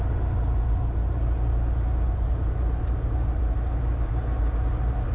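Inside the cab of a Volvo semi truck cruising at highway speed: a steady low engine drone mixed with road and tyre noise.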